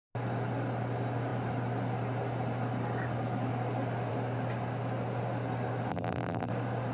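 Steady motor hum under an even hiss: a small fan running, after a brief dropout at the start.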